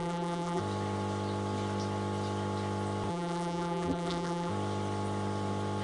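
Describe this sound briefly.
Aquarium pump humming steadily, over a light wash of moving water.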